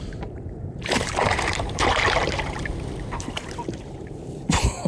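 Water splashing and sloshing against a kayak's hull for a second or two, then lighter lapping, with a single loud thump near the end.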